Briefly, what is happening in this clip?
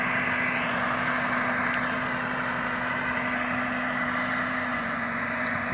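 Massey Ferguson 375 tractor's four-cylinder diesel engine running steadily under load as it pulls a land-levelling scraper across a field. The sound fades gradually as the tractor moves away.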